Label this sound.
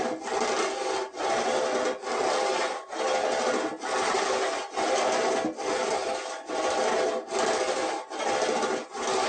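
metal scraping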